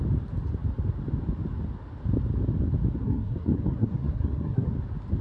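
Low, uneven rumble of air noise on the microphone, dipping briefly a little past one and a half seconds in.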